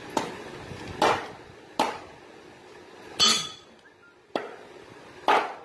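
A large curved chopping knife hacking raw green mangoes into pieces on a wooden block: six sharp chops, roughly one a second.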